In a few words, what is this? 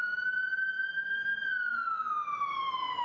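siren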